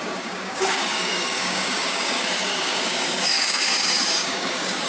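Four-side sanding machine for wooden trouser hangers running with a steady mechanical whir, stepping up in loudness about a second in. For about a second past the middle a brighter, higher-pitched sound rises over it.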